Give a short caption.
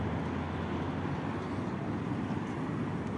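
Steady road traffic: cars driving past on a multi-lane city road.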